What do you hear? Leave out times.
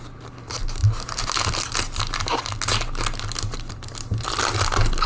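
Foil Panini Prizm football card pack being torn open and crinkled by hand, in two spells of crackling.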